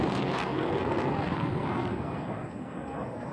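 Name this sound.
aircraft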